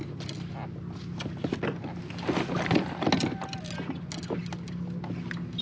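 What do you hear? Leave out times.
Electric trolling motor of an Old Town Autopilot 136 kayak, a steady hum.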